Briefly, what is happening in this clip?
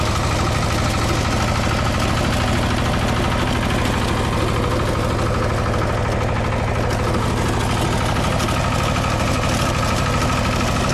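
Walk-behind power tiller's single-cylinder diesel engine running steadily with an even, fast beat while its rotary tines churn the soil.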